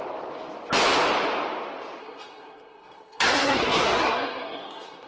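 Three magnum handgun shots about two and a half seconds apart, each a sharp crack that dies away slowly in the echo of an indoor range.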